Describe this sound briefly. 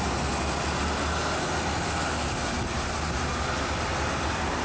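Double-decker diesel buses running and pulling away, engines steady.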